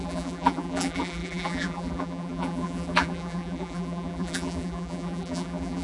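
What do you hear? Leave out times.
Steady low hum with a few short, light taps and scrapes as a cake board is turned and shifted on a stone counter.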